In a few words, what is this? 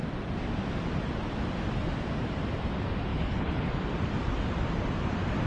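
ocean waves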